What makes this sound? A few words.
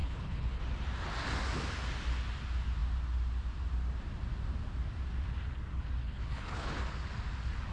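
ocean waves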